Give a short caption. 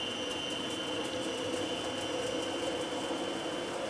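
Tyne and Wear Metrocar electric train pulling away from a station platform.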